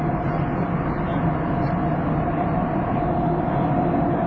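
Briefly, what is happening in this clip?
Passenger aircraft cabin noise in flight: a steady drone of engines and rushing air, with one steady hum standing out above it.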